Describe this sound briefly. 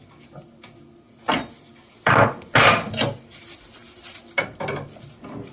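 Metal hand tools clinking, knocking and scraping against copper pipework and brass boiler fittings while working at a seized, over-tightened compression fitting, with a few louder metallic knocks that ring briefly.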